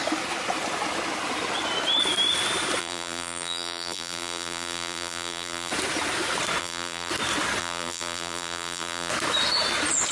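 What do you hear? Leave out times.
Forest ambience of steadily running water, with birds chirping briefly now and then. Scattered light clicks come from sticks being handled and arranged for a small campfire.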